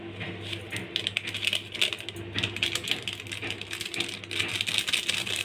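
A foil seasoning sachet crinkling and crackling in rapid, irregular clicks as it is shaken and squeezed to empty its spice powder onto noodles in a steel bowl.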